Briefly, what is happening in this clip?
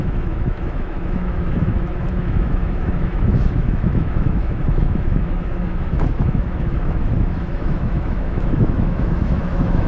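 Wind buffeting the action camera's microphone as the bike rides along, a steady low rumble.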